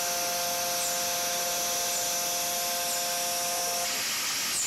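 Forging machine running with a steady machine whine of several held tones over a loud hiss. The whine stops about four seconds in, leaving the hiss.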